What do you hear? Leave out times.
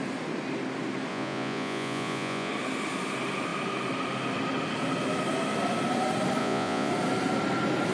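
WMATA Kawasaki 7000-series Metro train pulling out of an underground station.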